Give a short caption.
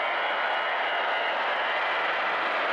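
Boeing 737-800's two CFM56-7B jet engines at takeoff power: loud jet noise.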